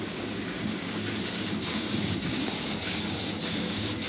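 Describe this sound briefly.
Chocolate bar double-layer folding wrapping machine running: a steady mechanical whir and hiss with a low hum.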